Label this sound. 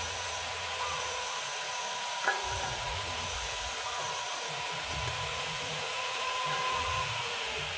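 hiss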